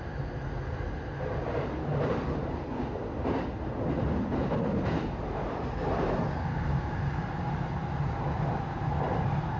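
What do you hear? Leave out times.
Onboard running sound of a TWR 70-000 series electric train, heard inside the passenger car: a steady rumble of wheels and running gear on the rails.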